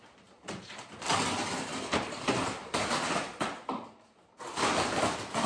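A heavy old wooden door being shifted by hand, scraping and knocking against the floor in two long stretches, the second starting about four and a half seconds in.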